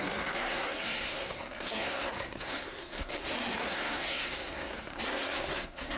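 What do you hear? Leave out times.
A sponge loaded with thick shampoo suds squeezed by hand several times over, with wet squelching and crackling foam.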